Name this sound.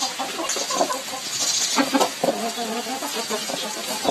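chicken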